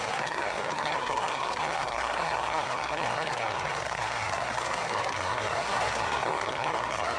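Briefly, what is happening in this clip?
Three Merlin 1C rocket engines of a Falcon 9 first stage firing in a static test.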